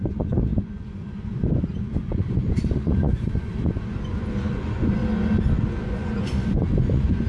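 Covered hopper cars of a freight train rolling past at a grade crossing: a low rumble of wheels on rail with irregular clanks and knocks as wheels cross rail joints and the crossing.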